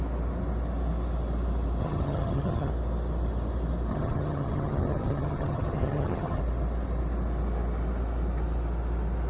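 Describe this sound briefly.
Caterpillar 311 hydraulic excavator's diesel engine running at a steady low hum while its boom lifts a log slab hung on a chain and tips it up on end.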